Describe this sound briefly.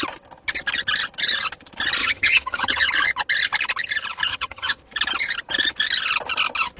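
Clicks and rattles of hand tools working on the car's front suspension.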